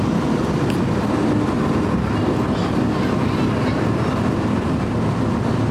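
Steady running noise of a moving monorail train heard from inside the cabin, a loud even rumble with no letup.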